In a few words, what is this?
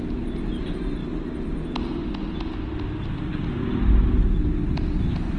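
bus engine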